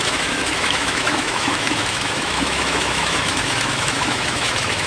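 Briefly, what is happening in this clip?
Spring water pouring from a pipe spout into a concrete basin.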